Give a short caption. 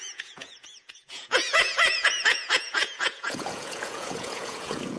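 A short loud cry.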